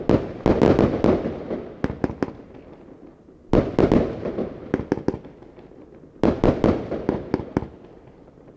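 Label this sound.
firework cake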